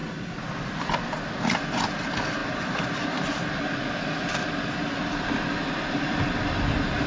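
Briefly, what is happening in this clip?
Electric kettle heating water, a steady rushing hiss slowly growing louder.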